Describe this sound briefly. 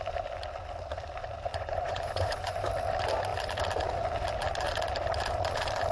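Mountain bike descending a gravel track: the rear freehub buzzes steadily while the bike coasts, over tyre rumble on the loose gravel, with scattered ticks of stones and rattles.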